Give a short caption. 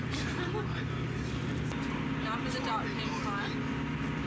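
A train running, heard inside the passenger carriage.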